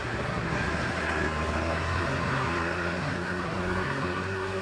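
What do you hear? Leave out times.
Diesel engines of a crawler bulldozer and dump trucks running at work, the engine note shifting.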